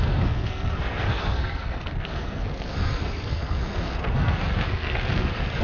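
Wind buffeting the microphone of a handlebar camera on a moving mountain bike, a steady low rumble, with the knobby tyres rolling over a dirt trail.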